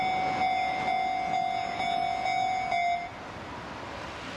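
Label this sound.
crossing bell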